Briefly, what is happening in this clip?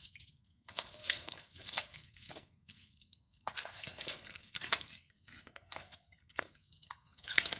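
Parakeets bathing in a steel bowl of water: repeated bursts of splashing and wing-flapping.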